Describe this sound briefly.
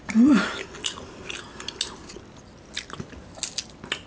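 Close-miked chewing and crunchy bites of fried Chinese takeout, including a fried wonton.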